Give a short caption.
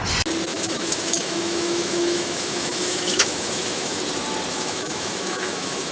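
Rust-Oleum aerosol spray paint can hissing in repeated long passes, with the can shaken between passes so its mixing ball rattles.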